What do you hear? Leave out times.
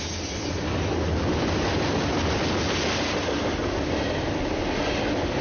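Double-stack container well cars of a freight train rolling past at close range: a steady rumble of steel wheels on the rail, with repeated sharp clicks from the wheels.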